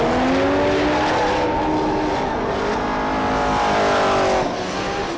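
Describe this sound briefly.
Several drift cars sliding in tandem, a Formula Drift Pro 2 car ahead of Nissan 350Zs. Their engines rev up and down over and over, and the tyres squeal as the cars slide.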